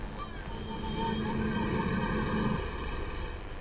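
Road traffic, with a motor vehicle's engine running steadily close by and dying away about three seconds in.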